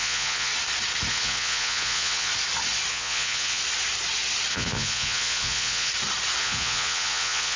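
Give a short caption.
Pork slices and green peppers sizzling in a hot frying pan during a stir-fry.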